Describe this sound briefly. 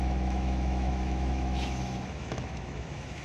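Vehicle engine heard from inside the cabin.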